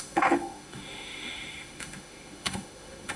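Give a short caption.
Keys being typed on an HP Pavilion Chromebook laptop keyboard while a login password is entered: a few scattered faint clicks.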